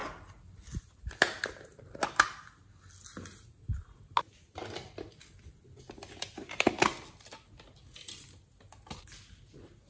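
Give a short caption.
Small plastic containers handled and opened one after another, with irregular clicks, scrapes and crinkles of plastic as lids come off and the contents are tipped out.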